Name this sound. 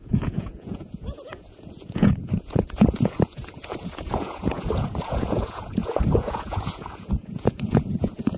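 footsteps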